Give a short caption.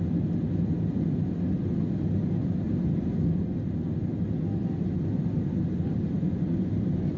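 Steady low drone of a jet airliner in flight, engine noise and rushing air heard from inside the passenger cabin.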